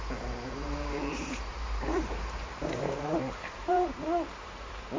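Small dog vocalizing during rough play-biting: a series of short, pitched growly grumbles that rise and fall, about one a second.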